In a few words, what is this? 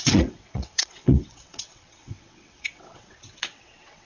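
cat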